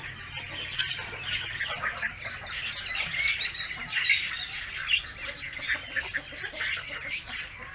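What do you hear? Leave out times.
A large brood of ducklings peeping continuously, many short high chirps overlapping as they feed.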